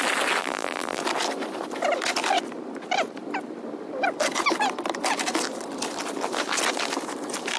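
Footsteps crunching and squeaking in cold, packed snow, coming in irregular clusters, mixed with rustling from handling the nylon tent.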